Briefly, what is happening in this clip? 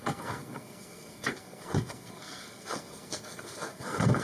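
Irregular knocks, thuds and scrapes from a plywood cabinet being tipped and moved by hand.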